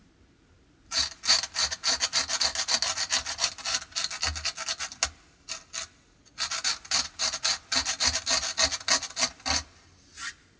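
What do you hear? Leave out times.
Craft knife blade scratching fine white lines into dry watercolour paint on cold-pressed paper, lifting out light fur lines.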